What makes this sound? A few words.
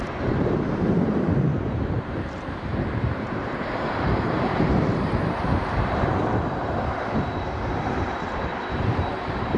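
jet engine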